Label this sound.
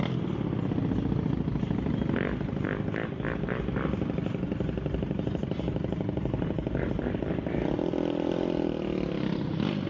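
car engine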